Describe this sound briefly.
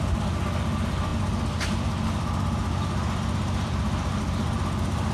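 Steady low mechanical hum, like a motor idling.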